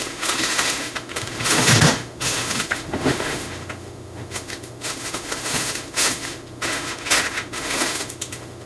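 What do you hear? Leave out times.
Rummaging through a drawer of craft supplies: irregular clicking and clattering of small items knocked together.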